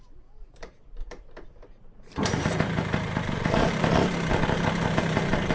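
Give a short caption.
1974 Vespa Rally 200's single-cylinder two-stroke engine being kick-started: a few knocks of the kick-start.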